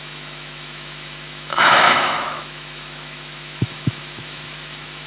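A breathy sigh into a close headset microphone about two seconds in, fading over most of a second, with two soft clicks shortly after the middle, over a faint steady electrical hum.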